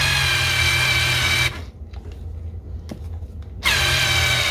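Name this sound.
cordless screwdriver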